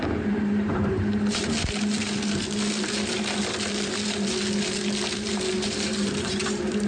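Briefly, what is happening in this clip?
Large twin-shaft shredder with a gear motor running with a steady hum.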